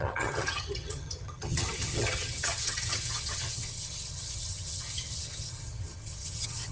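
A cloth rubbing wood finish into a bare wooden countertop: a steady scratchy swishing. There is a sharp thump about one and a half seconds in and another near the end, over a low steady hum.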